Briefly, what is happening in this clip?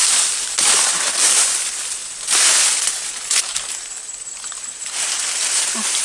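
Tree branches and leaves being pulled and struck by hand.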